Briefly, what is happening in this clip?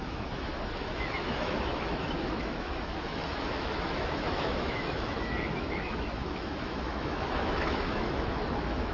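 Ocean waves washing and breaking as a steady surf with slow swells.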